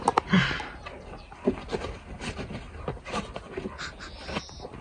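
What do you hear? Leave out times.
A Great Dane and a Saint Bernard play-wrestling: irregular scuffling of paws and bodies on mats and turf, with many scattered knocks and thumps and a few short vocal sounds from the dogs. The loudest knock comes late on.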